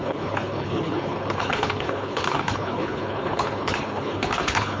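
Typing on a computer keyboard: two quick runs of key clicks over a low steady hum.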